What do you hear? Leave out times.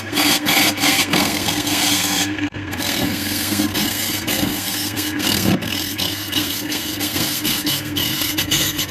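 Wood lathe running while a hand-held turning chisel cuts into a spinning wooden blank: steady scraping and rasping of the tool on the wood over a constant motor hum.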